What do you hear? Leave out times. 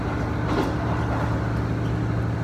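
Diesel railcar running along the line, heard from inside the passenger cabin: a steady engine hum.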